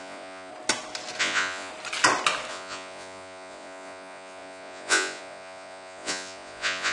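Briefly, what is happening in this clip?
A metal skimmer clinking and scraping against a stainless steel stockpot and a metal tray as boiled eggplants are lifted out one by one. The clinks come in irregular clusters over a faint steady hum.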